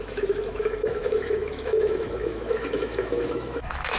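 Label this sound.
pouring liquid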